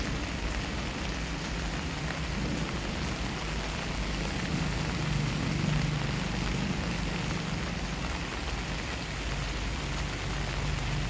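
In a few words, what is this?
rain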